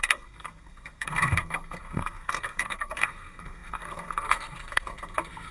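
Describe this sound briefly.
Sailboat under way: wind buffeting the microphone and water rushing along the hull.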